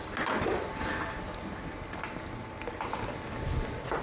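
A plastic SMD component storage box being handled on a workbench: a quick cluster of clicks and knocks about half a second in, then a few faint ticks.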